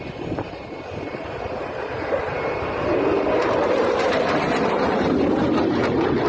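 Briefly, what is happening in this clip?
Eurofighter Typhoon fighter jet flying past.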